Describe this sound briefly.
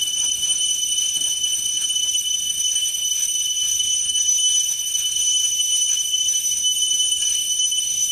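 Steady, high-pitched drone of an insect chorus, several constant tones without a break, with faint clicks and smacks of a person chewing and tearing boiled chicken by hand.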